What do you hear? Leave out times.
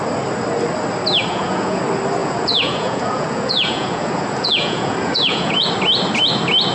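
A bird calling: a few separate down-slurred whistles.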